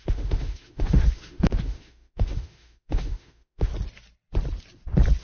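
Heavy footsteps at a steady walking pace, about three steps every two seconds, stopping suddenly just before the end.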